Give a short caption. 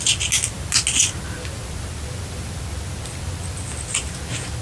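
Mostly near silence.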